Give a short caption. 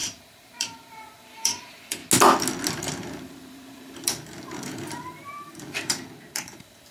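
K'nex ball machine running.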